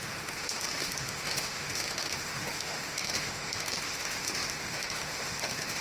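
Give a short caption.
Steady light rain falling on leaves, with many separate drop ticks.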